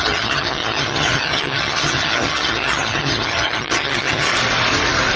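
Chicken pieces with onion and tomato sizzling steadily in their juices in a stainless steel pan while a spatula stirs them, with a few light scrapes and taps of the spatula.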